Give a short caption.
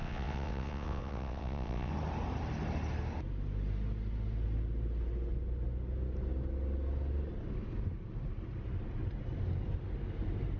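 A car driving on a road, heard from inside the cabin: engine drone and road noise.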